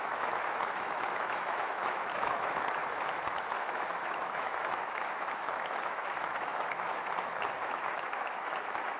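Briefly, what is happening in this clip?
Audience applauding steadily, many hands clapping together in a dense, even patter.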